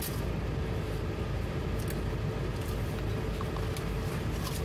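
Steady low rumble and hum of a car running, heard inside the cabin, with a few faint clicks.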